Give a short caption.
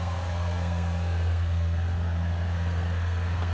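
Bobcat S130 skid-steer loader's diesel engine running steadily with a low drone as the machine pushes and piles snow with its bucket.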